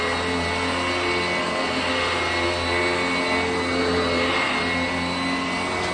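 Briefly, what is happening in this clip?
Sanitaire 886E commercial upright bag vacuum running steadily as it is pushed over carpet, its motor whine holding even.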